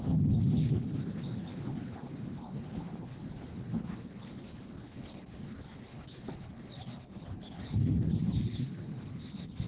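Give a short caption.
Crickets chirping steadily in a high band.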